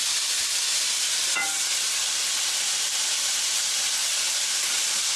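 Salmon frying in a skillet, a steady sizzle. One short sharp clink about one and a half seconds in.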